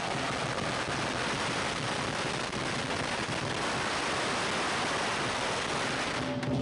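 Firecrackers going off on the street in a rapid, continuous crackle. The bangs merge into one dense racket that stops about a second before the end, when the lion dance percussion comes back in.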